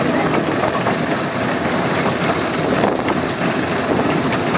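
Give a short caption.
A miniature railway train running along its track, heard from the open carriage just behind the locomotive: a steady rumble and clatter of wheels and running gear.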